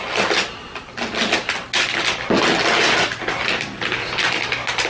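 Plastic candy bag crinkling as it is pulled from a box and handled, a rapid run of crackles, with a knock about two and a half seconds in.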